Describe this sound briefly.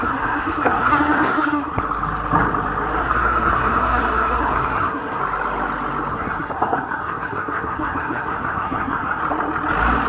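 Forklift engine running, its sound swelling and easing as it works, with a few short knocks.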